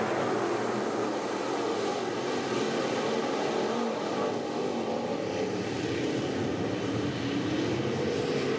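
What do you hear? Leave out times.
A pack of dirt late model race cars running at racing speed together, their V8 engines making a loud, steady, continuous sound.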